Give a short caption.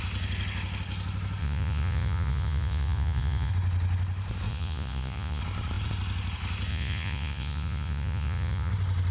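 Moto Guzzi V7's air-cooled transverse V-twin idling steadily.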